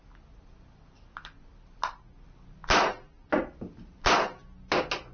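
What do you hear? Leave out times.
A!CTION C96 Red9 cap-firing model gun being test-fired.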